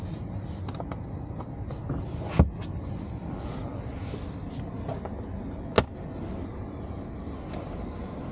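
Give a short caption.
Scattered clicks and knocks of someone shifting about and handling the seats and trim in the back of a parked Peugeot 408, over a steady low hum.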